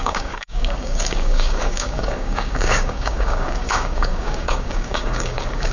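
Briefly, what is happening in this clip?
Close-miked eating sounds of a person chewing chicken biryani eaten by hand: wet chewing and biting into chicken, with many short sharp clicks.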